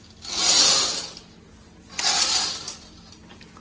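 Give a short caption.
Window curtains being drawn back along their rail: three rasping swishes of fabric and sliding runners.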